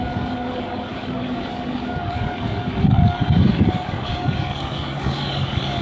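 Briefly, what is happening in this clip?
Tractor diesel engine working under load, pulling an implement through a flooded rice paddy: a steady engine drone with irregular low thumps throughout.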